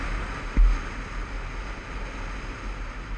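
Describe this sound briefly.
Wind rushing over the microphone of a helmet-mounted camera on a moving motorcycle, a steady loud rush that buries the engine.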